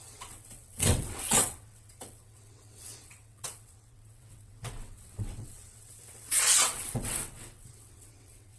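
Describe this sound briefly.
Steel plastering trowel working a thick, sticky base-coat backing plaster: irregular scrapes and knocks as plaster is taken off the hawk and spread onto the wall.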